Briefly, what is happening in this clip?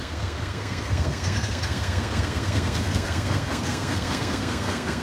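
Freight cars of a long mixed manifest train (tank cars, autoracks, boxcars) rolling past close by. Steel wheels make a steady rolling rumble, with repeated clacks as they cross the rail joints.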